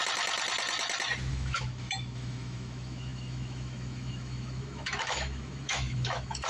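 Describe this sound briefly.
Hydraulic rock hammer on a Bobcat 331 mini excavator breaking a concrete slab.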